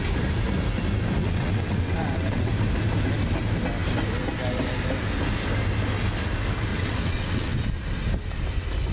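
Freight cars of a passing CSX freight train, tank cars and flatcars, rolling by on the rails with a steady, loud rolling noise of steel wheels on track. The noise eases slightly near the end as the last car passes.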